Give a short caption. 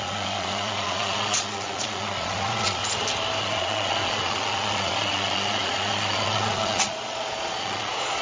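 Hart upright vacuum cleaner running steadily while being pushed over the floor, with scattered sharp clicks and rattles as debris is sucked up through it.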